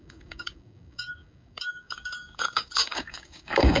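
A hand-held lever hole punch is worked through a strip of paper and set down. There are sharp clicks, the loudest about three seconds in, a faint ringing clink partway through, and paper rustling near the end.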